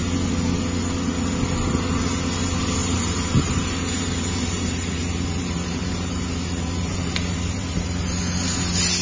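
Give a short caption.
Kubota KAR97 combine harvester's diesel engine and machinery running with a steady hum while harvesting.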